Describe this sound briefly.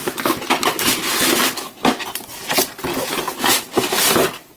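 Cardboard toy box being opened by hand: the flap pulled open and the packaging handled, with irregular scraping, crinkling and small clicks.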